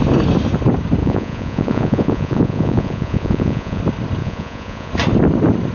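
A tipper truck's diesel engine idling, with wind buffeting the microphone in uneven gusts.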